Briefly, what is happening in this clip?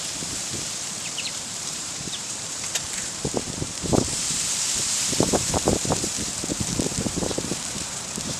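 Diced onion and bacon sizzling on a steel griddle plate over a campfire, a steady high hiss.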